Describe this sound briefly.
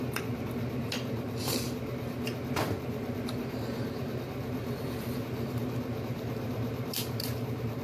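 Crab leg shells being cracked, snapped and picked apart by hand, with a plastic utensil prying out the meat: a scatter of short, sharp cracks and clicks. A steady low hum runs underneath.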